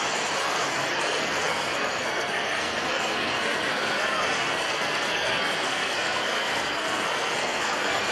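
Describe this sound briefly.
Steady rushing noise of a storm-whipped sea, with waves and surf breaking.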